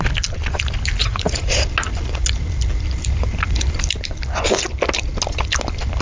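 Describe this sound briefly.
Close-miked chewing and biting of soft, milky Indian sweets, with a metal spoon scraping and clicking against the bowls and plates, over a steady low hum.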